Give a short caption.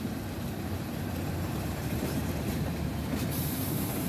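A GE CC 201 diesel-electric locomotive and a Henschel BB 303 diesel-hydraulic locomotive, coupled together, pass by with their diesel engines running and wheels rumbling on the rails.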